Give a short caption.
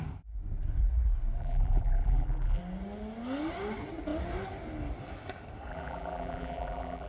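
Supercar engines revving and accelerating.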